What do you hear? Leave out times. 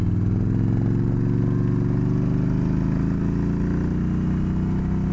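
Yamaha V Star 1300's V-twin engine pulling as the motorcycle accelerates.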